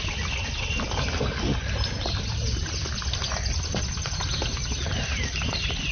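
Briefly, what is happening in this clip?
Pigs feeding: sows eating from a plastic trough and piglets rooting for scattered feed, a faint run of small crunching clicks. Birds chirp in the background.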